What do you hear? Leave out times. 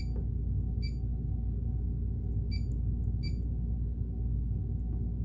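Janome Memory Craft 8000 touch-screen key beeps: five short beeps, one for each press of a screen key. A steady low hum runs underneath.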